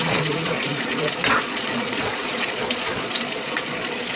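Sliced onions, green chillies and bay leaves sizzling steadily in hot oil in a wok, with a couple of light clicks of the spatula against the pan.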